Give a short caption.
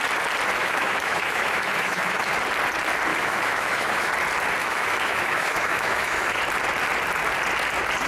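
Audience applauding, steady and dense throughout.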